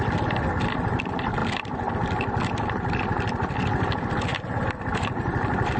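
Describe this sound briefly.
Trail motorcycle engine running steadily as the bike is ridden along a rough, stony lane.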